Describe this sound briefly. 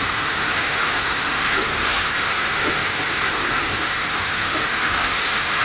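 Minced beef and freshly added chopped tomatoes sizzling in hot oil in a frying pan, with light scrapes now and then as a spatula stirs them.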